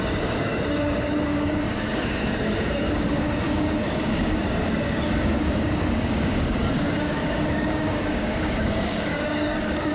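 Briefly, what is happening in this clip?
Amtrak Auto Train passenger cars and autorack car carriers rolling past at speed: a steady rumble of steel wheels on rail.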